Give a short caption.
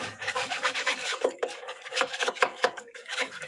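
Water from a hose running into a washing machine's plastic outer tub, splashing as the tub is scrubbed out by hand with a brush. Later the dirty water pours and splashes out of the tipped tub onto the floor.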